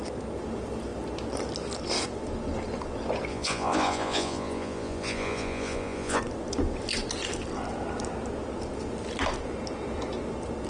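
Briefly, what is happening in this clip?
Close-miked eating: chewing and crunching mouthfuls, with scattered sharp clicks of utensils against the dishes.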